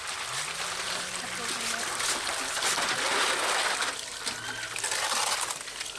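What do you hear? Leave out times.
Water scooped with a ladle and poured splashing into steel basins, with hands sloshing meat in the water.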